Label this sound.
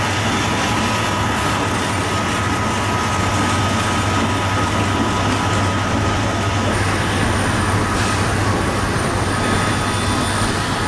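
diesel locomotive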